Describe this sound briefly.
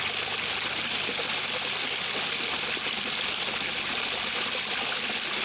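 Small creek waterfall: water pouring over a rock ledge and churning into the pool below, a steady rush with no break.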